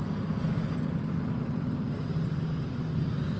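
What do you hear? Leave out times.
Light truck's engine running steadily under way, heard from inside the cab with road noise.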